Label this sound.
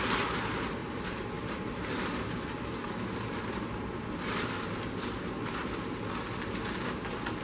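snack bag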